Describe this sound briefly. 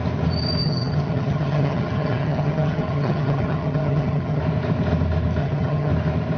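Loud, continuous drumroll-like rumble building suspense before the crowning.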